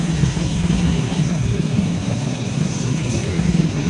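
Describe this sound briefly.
Motorcycle engine running steadily at low speed in slow, congested traffic.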